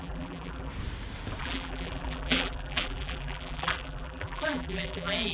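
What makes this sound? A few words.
sliding door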